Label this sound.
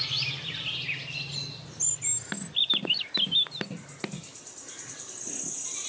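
cake mould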